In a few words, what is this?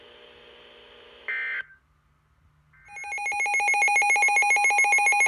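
weather radio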